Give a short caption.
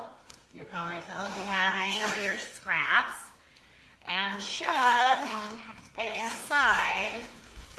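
People talking, with short pauses between phrases.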